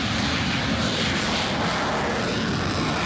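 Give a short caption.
Lockheed U-2 spyplane's turbofan jet at high power as it goes around from a low pass over the runway and climbs away overhead.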